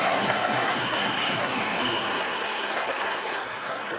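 Ice hockey arena crowd cheering and applauding a goal, easing off slightly toward the end.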